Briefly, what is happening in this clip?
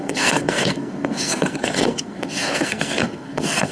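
A stack of Magic: The Gathering cards being flipped through one at a time, each card slid off the front and tucked behind the rest.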